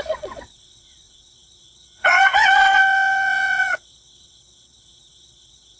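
A rooster crows once: a single loud call, rising at the start and then held for about a second and a half, beginning about two seconds in. It sits over a steady high-pitched whine in the background.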